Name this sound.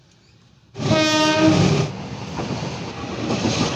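train horn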